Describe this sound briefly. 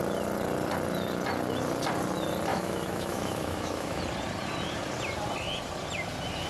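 An engine running steadily and slowly growing fainter, with a few sharp clicks and some short high chirps.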